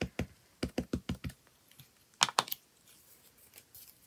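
Light rapid tapping of an ink pad dabbed onto a rubber stamp, about six taps a second for a second and a half, then two louder clacks a little past the middle.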